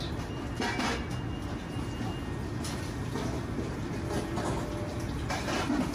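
Garlic cloves being peeled by hand with a small paring knife over a stainless steel bowl: a few short bursts of papery skins rustling and the blade scraping, over a steady low kitchen rumble.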